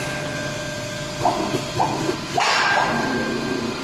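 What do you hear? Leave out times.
Steel angle bars clanking as a flip-feeding rack turns them over onto the roller conveyor of an angle steel punching line. A few light knocks come first.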